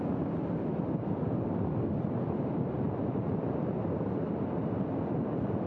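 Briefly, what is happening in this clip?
Aprilia Tuono V4 1100's V4 engine running steadily on the move, under a heavy steady rush of wind noise on the microphone.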